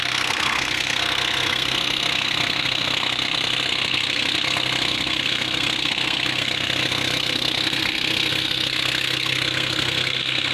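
A small engine running steadily, with a loud hiss over a low, even hum.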